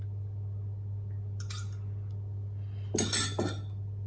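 Metal cutlery against a glass measuring jug while beaten egg is scraped out: a brief scrape a little after one and a half seconds in, then a louder cluster of clinks as the spoon is set down in the jug near the end.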